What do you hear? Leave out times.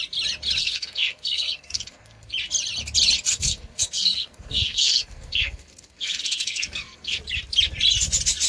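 A flock of budgerigars chattering and warbling.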